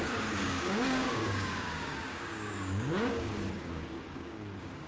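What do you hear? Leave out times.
Twin-turbo R35 Nissan GT-R with an Alpha 18X kit making wide-open-throttle power pulls on a chassis dyno.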